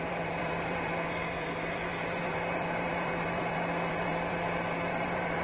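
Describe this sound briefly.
Electric heat gun running steadily, its fan blowing hot air with an even, constant hum.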